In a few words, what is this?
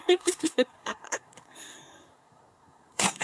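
shotgun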